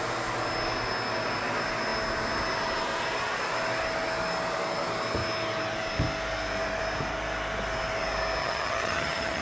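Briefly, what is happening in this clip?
Kenmore Lift-Up Anti-Tangle bagless upright vacuum running steadily on carpet with its brush roll engaged: an even rush of air with a steady motor whine.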